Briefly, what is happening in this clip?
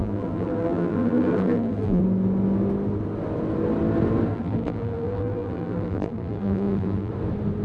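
Renault Clio 200 Cup's 2.0-litre four-cylinder engine working hard at speed, heard from inside the cabin, its note falling and climbing again with each lift and gear change, over tyre and road noise.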